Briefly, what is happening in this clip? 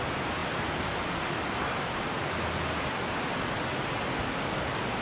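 Heavy tropical downpour: a dense, steady hiss of pouring rain.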